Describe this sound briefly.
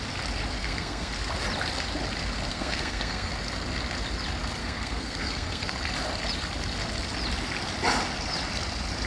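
Steady faint rush of water in an outdoor dolphin pool.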